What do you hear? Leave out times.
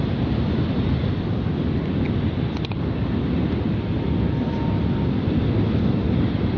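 Loaded coal hopper cars of a freight train rolling past on the track, a steady rumble of steel wheels on rail.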